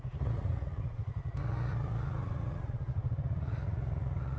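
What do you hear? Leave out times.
Motorcycle engine running as it rides.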